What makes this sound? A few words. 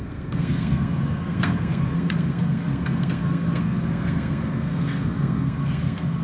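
flight simulator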